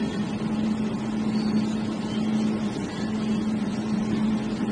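Jewelry laser welding machine's steady running hum, with one constant low tone that briefly drops out about three seconds in.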